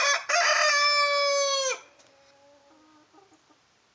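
Rooster crowing once, about two seconds long: a short first note, then a long held note that drops off sharply at the end. Fainter, lower calls follow.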